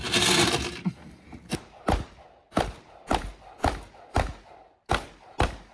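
A short rush of noise, then a steady series of sharp cracks, about two a second.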